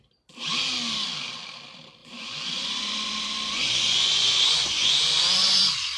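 A freshly rebuilt toy quadcopter's four motors and propellers whirring, with a high whine. They spin up briefly about half a second in and fade, then run up again and grow louder as the drone lifts off. A sharp knock comes near the end, and then the motors wind down and stop.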